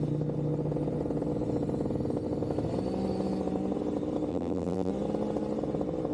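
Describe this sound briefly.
Steady drone of a running engine, most likely the skylift truck's engine powering the boom.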